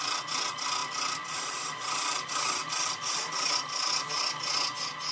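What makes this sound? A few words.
wood lathe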